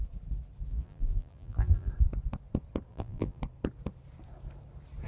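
Hand scratching and rubbing the long, coarse coat of a Highland cow, a quick run of scratchy clicks from about one and a half seconds in, over low rumbling handling noise. A short breathy hiss near the end.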